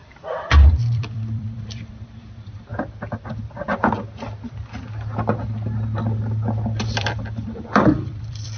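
Clicks and rattles of a gloved hand working a MAP sensor and its plastic electrical connector loose on a truck's firewall, with one sharp click near the end. A steady low hum runs under it from about half a second in.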